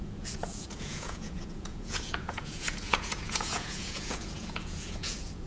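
Paper rustling and light crinkling as a hardcover picture book is held up and its pages are turned, with scattered soft rustles and clicks and a page turn past the midpoint.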